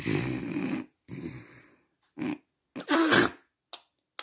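A child making noises with the voice in four short bursts, the loudest about three seconds in, followed by two faint clicks.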